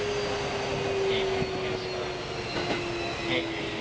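Mitsubishi IGBT-VVVF inverter and traction motors of a Keikyu 1500 series train, heard inside the passenger car: a steady whine that slowly falls in pitch over the rumble of wheels on rail. The falling pitch is the sign of the train slowing down.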